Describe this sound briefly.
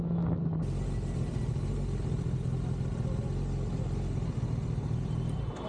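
Kawasaki superbike engine running with wind on the microphone.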